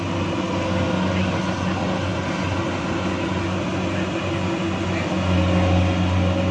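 Kubota DC-70 combine harvester running steadily as it harvests rice, its diesel engine giving an even hum that grows a little louder about five and a half seconds in.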